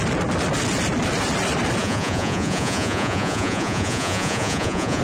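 Strong wind blasting a phone's microphone: a loud, constant rushing noise with no let-up.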